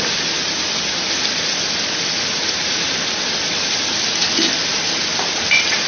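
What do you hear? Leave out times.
Chicken pieces frying in oil in an aluminium pot.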